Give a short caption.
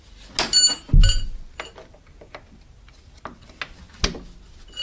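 Steel needle-nose pliers working a cotter pin out of a motorcycle brake pedal clevis: a few sharp metal clinks that ring briefly.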